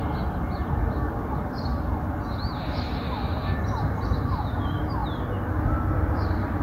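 Small birds chirping in short high calls over a steady low outdoor rumble, with faint gliding tones of a distant emergency-vehicle siren.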